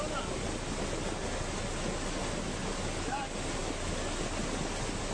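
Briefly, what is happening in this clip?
Muddy floodwater rushing across a road in a torrent, a loud, steady rush of water.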